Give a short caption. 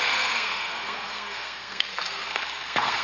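Skate blades scraping on rink ice.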